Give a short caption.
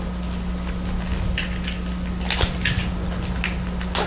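Scissors snipping open a foil-wrapped trading-card pack: a few short, sharp snips and wrapper crackles.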